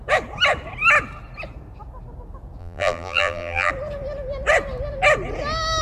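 Puppy barking excitedly in two bursts of short, high yaps. A thin held whine runs between the later barks, and a long, slightly falling whine comes near the end.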